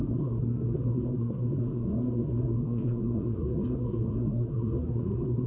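A steady low hum that holds one pitch throughout, from a machine running in the room.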